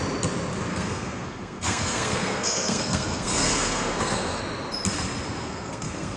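Basketballs bouncing on a hard indoor court as players dribble, a string of separate thuds, with a few short high sneaker squeaks on the floor in between.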